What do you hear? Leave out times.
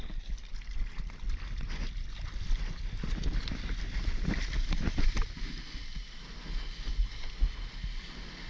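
Seawater splashing and sloshing right at a mouth-mounted GoPro as a surfer paddles a soft-top surfboard through small breaking waves, with a steady rush of whitewater. There are repeated sharper splashes.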